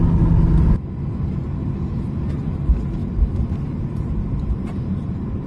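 Steady low rumble inside the cabin of a Boeing 737-800 standing at the gate, with a few faint clicks. A louder passage with a steady droning hum cuts off abruptly about half a second in.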